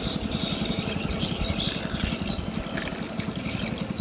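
A small engine running steadily, a low drone with a fast, even pulse.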